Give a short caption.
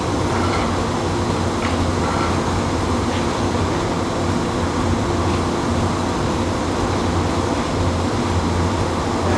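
Steady low drone and hum of a running iron-foundry cupola furnace and the hall's machinery, with a few faint clicks and knocks.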